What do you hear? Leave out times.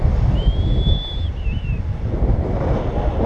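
Wind rushing over the microphone of a pole-mounted camera on a tandem paraglider in flight.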